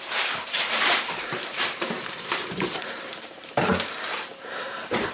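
Packing paper and plastic bubble wrap rustling and crinkling in irregular bursts of handling noise as a bubble-wrapped item is lifted out of a cardboard box. The loudest crinkle comes near the four-second mark.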